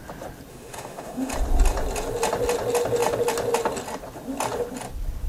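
Domestic sewing machine stitching, faint: a run of rapid needle strokes over a steady motor hum, starting about a second in and stopping shortly before the end. It is sewing over the beginning of the seam by about half an inch to finish the top-stitching around layered quilted cotton.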